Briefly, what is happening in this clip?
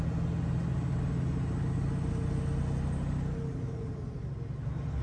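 Diesel truck engine running steadily at highway speed, heard from inside the cab as a strong low hum.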